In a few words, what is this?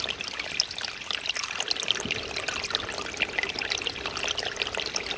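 water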